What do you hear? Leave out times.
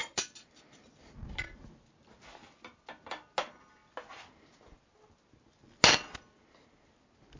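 A blacksmith's hand hammer striking hot steel on an anvil while forging and bending a vise jaw. It starts with a few scattered light taps.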